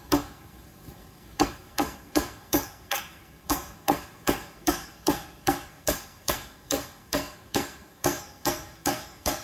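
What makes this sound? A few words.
tool strikes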